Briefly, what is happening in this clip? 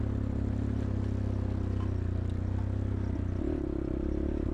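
GPX Moto FSE 250 dirt bike's 250cc single-cylinder engine running at fairly low revs, its pitch wavering a little as the throttle changes.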